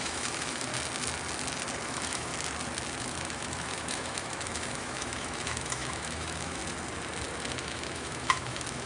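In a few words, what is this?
frying pan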